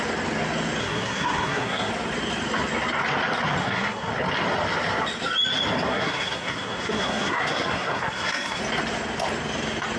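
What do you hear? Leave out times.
SANY hydraulic excavator's diesel engine running steadily under load, with the steel bucket scraping and clattering through broken quarry stone and frequent knocks of rock on rock and metal.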